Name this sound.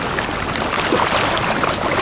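water lapping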